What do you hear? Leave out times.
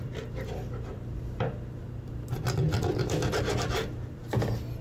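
Kitchen knife cutting through whole round scad (galunggong) on a plastic cutting board: scraping strokes of the blade and knocks on the board, in a few bursts.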